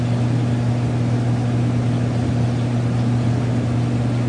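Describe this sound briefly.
Steady electric hum of an aquarium pump running, with a low drone and a fainter overtone an octave above, unchanging throughout, over a soft wash of water noise.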